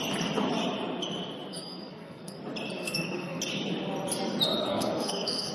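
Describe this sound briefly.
Basketball game sounds on an indoor court: the ball bouncing with sharp knocks every so often, and short high squeaks of sneakers on the floor.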